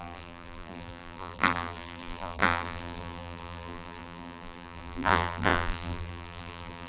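Sharp clicks of a table tennis ball: short double ticks about one and a half and two and a half seconds in, then, near the end, a high-toss long serve: the bat striking the ball and the ball bouncing on the table.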